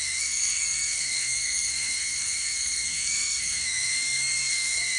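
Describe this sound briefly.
CRT monitor flyback transformer running a high-voltage corona discharge: a steady hiss with a high whistling whine that wavers in pitch.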